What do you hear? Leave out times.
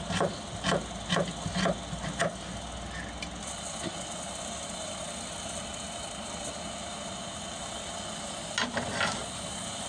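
Kitchen knife chopping vegetables on a cutting board: sharp, irregular knocks.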